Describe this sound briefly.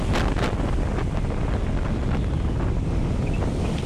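Rough sea surf breaking and washing on the shore, under heavy wind buffeting the microphone.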